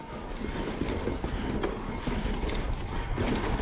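Mountain bike riding down a rough enduro trail: tyres running over dirt and rock, with the frame and chain rattling in quick clicks and knocks, under a steady wind rumble on the action-camera microphone.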